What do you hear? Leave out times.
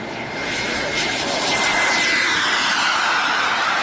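Radio-controlled model jet's engine running at full power as the model takes off and flies low past.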